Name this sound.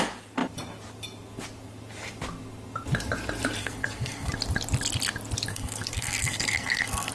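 liquid pouring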